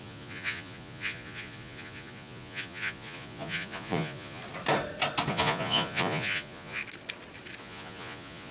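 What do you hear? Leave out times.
Dwarf hamster scrabbling about its cage.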